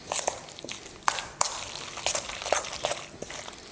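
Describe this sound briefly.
A spoon stirring a thick, wet batter of chickpea flour and chopped vegetables in a stainless steel bowl. The spoon knocks and scrapes on the metal in irregular clicks, with wet squishing from the batter.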